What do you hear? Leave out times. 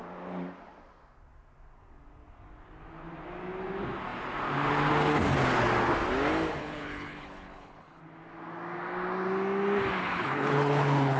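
Porsche 911 Carrera T's 3.0-litre twin-turbo flat-six revved through its sport exhaust.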